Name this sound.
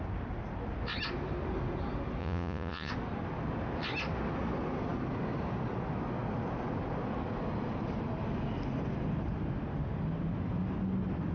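jackdaw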